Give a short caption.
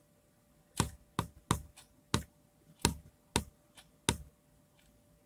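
A run of sharp, short clicks and taps at uneven spacing, some in quick pairs and clusters, over a faint steady hum.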